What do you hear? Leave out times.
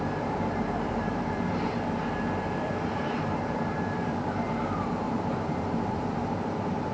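Steady machinery hum inside a tower crane cab.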